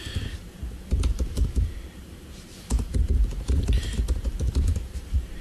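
Typing on a computer keyboard: a short run of key clicks, a brief pause about one and a half seconds in, then a longer run of keystrokes to the end.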